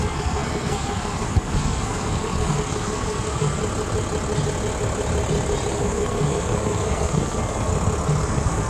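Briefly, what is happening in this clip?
A vehicle engine running steadily at low speed: a constant low rumble with a steady hum over it.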